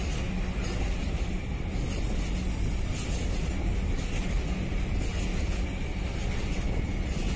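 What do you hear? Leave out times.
Container freight train passing close by at speed: a loud, steady rumble of steel wheels on rail, with a frequent clatter of wheels over rail joints.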